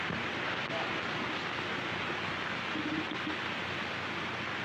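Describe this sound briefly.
Steady hiss of an old 1930s film soundtrack, with a few faint clicks and knocks.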